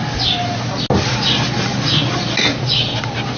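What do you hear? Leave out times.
Farmyard birds.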